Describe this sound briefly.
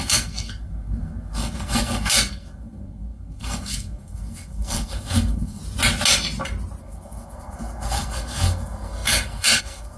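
Kitchen clatter.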